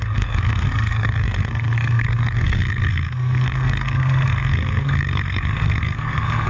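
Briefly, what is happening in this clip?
Yamaha FJR motorcycle's inline-four engine running at a steady cruise, with wind and road noise, heard from a GoPro on the front fairing. Over it runs a constant clicking from the loosely fixed camera mount.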